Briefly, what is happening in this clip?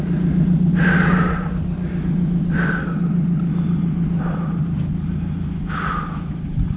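Pickup truck engine idling with a steady low hum.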